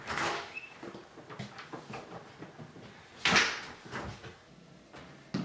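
A wooden cupboard or house door being handled: a series of knocks and clatters, with a loud rushing clatter about three and a half seconds in. Sharp thumps of running footsteps on a wood floor come near the end.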